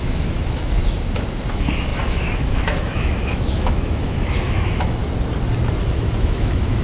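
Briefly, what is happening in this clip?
Steady low rumble of wind on the microphone and tyres on the road while riding a bicycle in a group.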